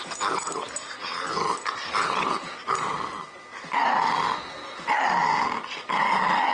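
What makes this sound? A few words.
dog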